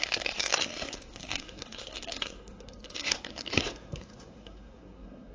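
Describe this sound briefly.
Clear plastic bag crinkling as the bagged power adapter and cable are handled.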